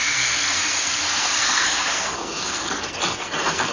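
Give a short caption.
Water from a hose running hard into a bucket of car shampoo, whipping it into foam.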